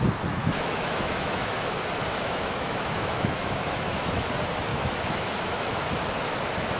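Large meltwater-river waterfall rushing in a steady, heavy roar of falling water and spray. The hiss grows brighter about half a second in.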